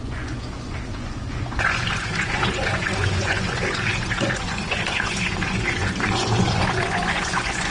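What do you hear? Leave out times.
Battered pork chops frying in a pan of bubbling oil.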